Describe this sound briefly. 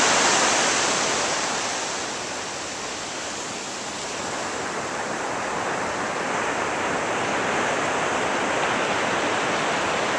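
Ocean surf on a beach.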